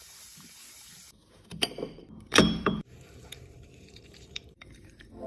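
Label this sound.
running water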